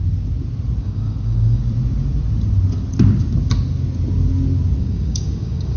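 A steady low rumble, with a few light clicks from a small Phillips screwdriver working the screws out of a laptop hard drive's metal mounting bracket; the loudest click comes about two and a half seconds in.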